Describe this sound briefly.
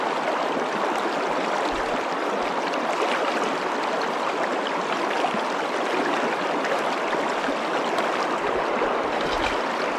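Steady rush of a shallow river running over stones, with no break.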